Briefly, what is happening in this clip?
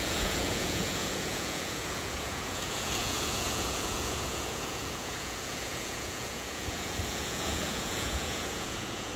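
Sea waves breaking and washing over a rocky shore.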